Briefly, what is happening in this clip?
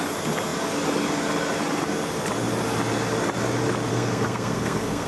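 Road traffic: cars, a van and a motor scooter passing close by, engines running over steady tyre and road noise.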